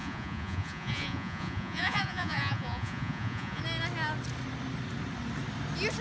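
Steady low rumble of road traffic passing along the road, with short stretches of indistinct voices about one and a half and three and a half seconds in.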